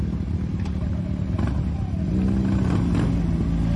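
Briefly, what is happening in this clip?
A group of motorcycle engines running as the bikes ride past slowly, a dense steady rumble.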